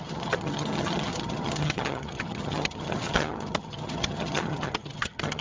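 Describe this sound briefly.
Heavy rain pelting a car's roof and windscreen, a dense patter of sharp hits.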